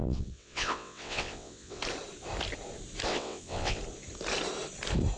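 Footsteps on dry soil scattered with twigs and dead leaves, a step about every half second or so, with a heavier thud near the end.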